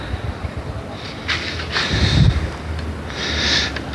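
A man breathing out sharply through the nose several times while he struggles one-handed to work the coaxial cable connector loose from a satellite dish LNB, with a low handling thump about two and a half seconds in.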